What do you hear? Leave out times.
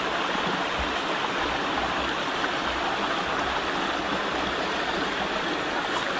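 Scattered crackles and rustles of footsteps on dry leaves and twigs.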